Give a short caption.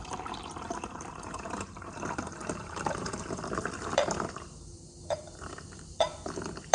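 Two liquids, a luminol solution and a hydrogen peroxide–potassium ferricyanide solution, poured together into a glass beaker, splashing and filling.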